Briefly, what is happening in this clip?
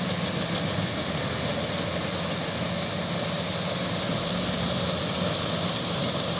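Floodwater of a swollen creek rushing steadily over a washed-out crossing, a dense unbroken noise, with the low steady drone of a hydraulic excavator's diesel engine underneath, plainest in the first two thirds.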